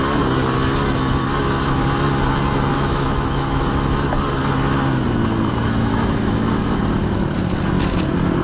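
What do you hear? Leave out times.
Yamaha sport quad's engine running hard at high revs across sand.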